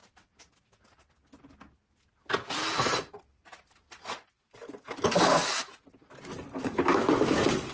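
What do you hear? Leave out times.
A handheld power tool, drill-like, run in about five short bursts with pauses between, the last burst the longest.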